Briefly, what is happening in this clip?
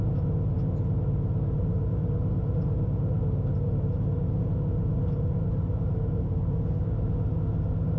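Allis-Chalmers 7095 tractor's diesel engine running steadily under load while pulling a forage harvester through hay. It is heard from inside a cab lined with two layers of sound-deadening mat.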